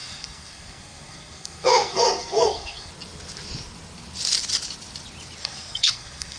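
Small terrier barking three times in quick succession about one and a half seconds in.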